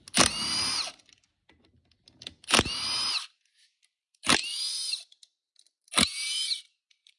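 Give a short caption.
Milwaukee Fuel cordless ratchet backing out transmission case bolts.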